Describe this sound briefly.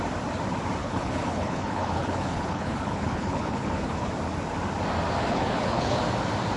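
Steady hum of distant road traffic, an even rumble and hiss without distinct events.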